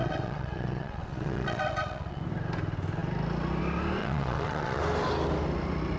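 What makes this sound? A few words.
vehicle horn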